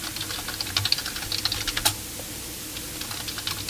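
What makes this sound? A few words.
clicks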